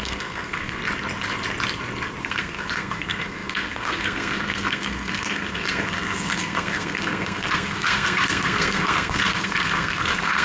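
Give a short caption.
A litter of one-month-old Jack Russell terrier puppies eating soft curd cheese from plastic bowls.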